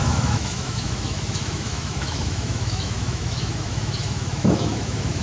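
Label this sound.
engine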